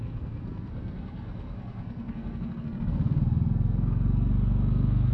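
Small outboard motor on a micro skiff running underway, quieter at first and then louder and steady from a little over two and a half seconds in.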